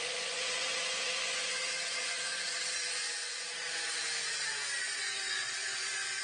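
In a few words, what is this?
angle grinder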